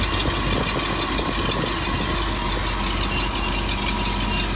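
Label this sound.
truck engine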